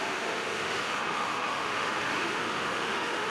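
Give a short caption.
Farm tractor engine running steadily a few metres ahead while it tows a riding lawn mower by chain.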